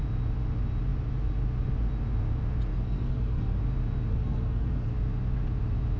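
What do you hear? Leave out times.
Heavy construction equipment engines running steadily.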